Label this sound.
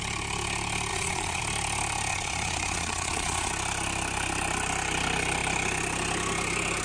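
tractor engine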